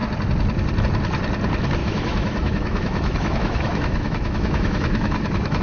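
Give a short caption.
Small outboard motor on a fishing skiff running steadily at low speed, a continuous low rumble.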